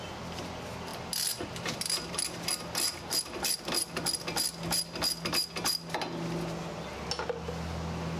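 Hand socket ratchet clicking in a quick run, about four or five clicks a second, as the brake caliper bolts are turned out; a few metal knocks follow near the end. A steady low hum runs underneath.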